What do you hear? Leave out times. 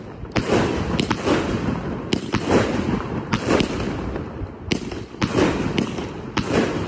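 Baraat 160-shot compound cake barrage firing.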